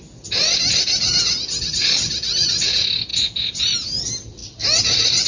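Bird-trapping lure recording of small songbirds chirping, played to draw birds to lime sticks: dense, rapid, high arching chirps repeated several times a second, dropping out briefly just after the start and again about four and a half seconds in.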